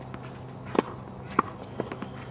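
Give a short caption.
Tennis balls struck by a racket and bouncing on a hard court.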